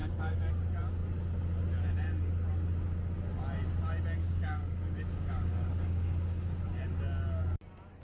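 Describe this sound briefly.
Passenger train running, heard from inside a carriage with open windows.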